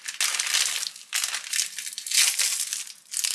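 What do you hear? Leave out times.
Plastic snack wrappers crinkling and tearing as packets of jjondeugi are opened.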